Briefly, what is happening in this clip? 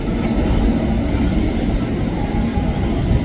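KRL electric commuter train standing at the platform with its doors open, giving a steady low hum from its running equipment.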